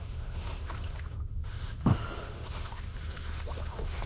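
Water trickling and dripping as a magnet-fishing haul, a board stuck to the magnet, is pulled up out of a creek on a rope. There is one brief louder sound about two seconds in, over a steady low rumble.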